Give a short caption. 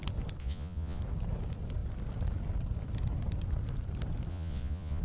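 Crackling fire: a steady low rumble with scattered sharp crackles and pops at irregular intervals.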